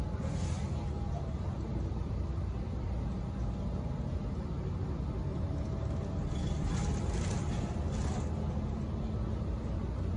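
Cabin noise of a Gillig BRT transit bus on the move: a steady low rumble of engine and road, with a faint whine running through it and brief lighter hisses about half a second in and again around two-thirds of the way through.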